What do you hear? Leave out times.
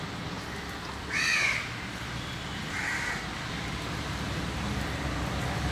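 Crow cawing.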